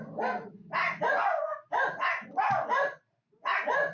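A dog barking over and over, in quick runs of two or three barks with short pauses between.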